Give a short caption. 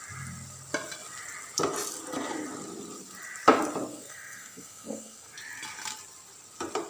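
Potato rings sizzling as they deep-fry in hot oil, while a metal slotted spoon scoops the finished rings out, knocking against the pan several times with scraping between the knocks.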